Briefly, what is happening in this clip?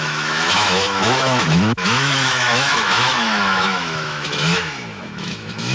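Enduro motorcycle engine revving as it is ridden over rough ground, its pitch climbing and dropping several times.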